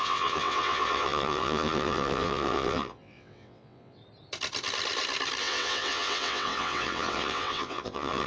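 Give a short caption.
Negative rake scraper cutting on a spinning monkey puzzle bowl on the lathe: long, loud scraping passes to clean up a rough surface.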